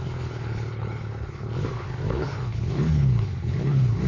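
GPX Legend 250 Brighton motorcycle engine idling, then revved in a series of short throttle blips starting about one and a half seconds in, each rising and falling in pitch.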